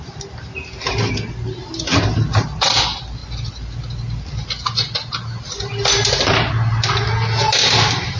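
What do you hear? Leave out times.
Screwdriver prying a plastic modular switch plate off its wall box: scraping and plastic clicks.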